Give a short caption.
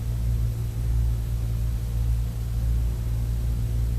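Steady low hum under a faint hiss, with no other distinct sound.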